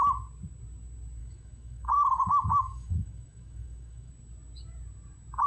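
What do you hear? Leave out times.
Zebra dove calling.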